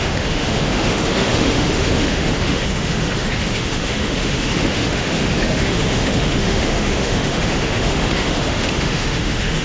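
Aquarium water movement and a stream of air bubbles rising and breaking at the surface, making a steady bubbling trickle.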